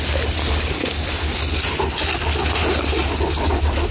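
A dog chewing and munching a fallen avocado off the ground, irregular soft clicks of chewing with grass and dry leaves rustling around its muzzle.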